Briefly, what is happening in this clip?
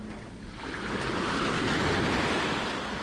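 Surf on a sandy beach.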